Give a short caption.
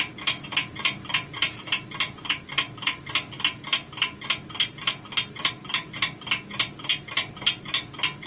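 A clock ticking quickly and evenly.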